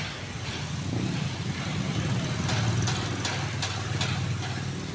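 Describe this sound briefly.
Busy street traffic: motorcycles, cars and trucks driving past with their engines running, a steady rumble with scattered clicks and knocks.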